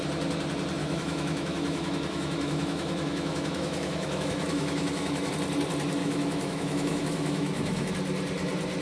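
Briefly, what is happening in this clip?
Two-head, 12-needle computerized embroidery machine running, both heads stitching lettering onto shirts: a steady, rapid stitching rhythm over a steady motor hum.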